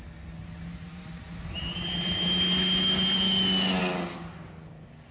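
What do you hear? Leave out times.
A car passing at speed on a race track.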